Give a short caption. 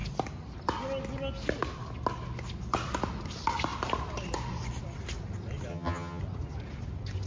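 Pickleball paddles striking the plastic ball.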